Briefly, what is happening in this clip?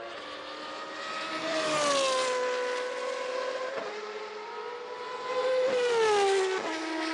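High-revving racing engines of open-wheel single-seaters, two cars heard in turn.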